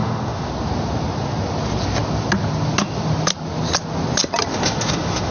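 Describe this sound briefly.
Batoning kindling: a wooden baton knocking on the spine of a knife driven into a small block of wood. The sharp knocks come in clusters of three to five.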